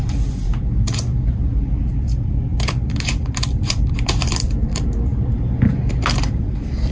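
Scattered light taps and rustles of foil trading-card booster packs being picked up and handled, a short click every second or so, over a low steady hum.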